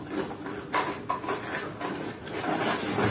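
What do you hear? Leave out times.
Cardboard toy box being handled and slid open, giving scattered brief scrapes and taps of cardboard on cardboard.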